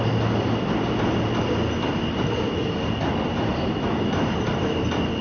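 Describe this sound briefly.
New York City subway train departing past close by: a steady loud rumble of steel wheels on rail with repeated clicks over the rail joints.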